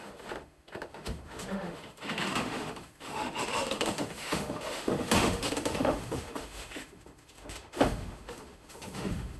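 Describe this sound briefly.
Siding being stripped off a porch wall by hand: irregular knocks and thuds with longer stretches of scraping and rasping as boards are pried loose and handled.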